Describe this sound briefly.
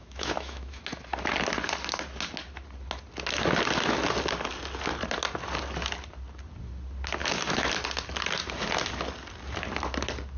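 Plastic snack bag of caramel popcorn crinkling and crackling as hands handle and turn it over, in irregular bursts with short pauses.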